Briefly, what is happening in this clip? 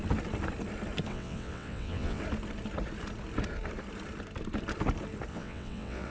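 Specialized electric mountain bike descending a very steep, rough trail: tyres on dirt with frequent knocks and rattles from the bike over bumps, and wind on the microphone.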